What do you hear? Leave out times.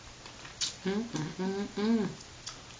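Snow crab legs cracked and snapped apart by hand, giving scattered short sharp clicks of breaking shell, with mouth sounds of chewing and sucking out the meat.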